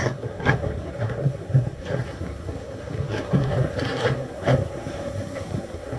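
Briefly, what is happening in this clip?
CAT tracked excavator's diesel engine running steadily while it digs mud out of an irrigation ditch.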